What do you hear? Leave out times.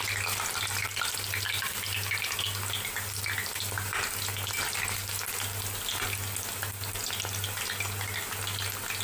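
Gram-flour-battered vegetable pakoras deep-frying in hot oil.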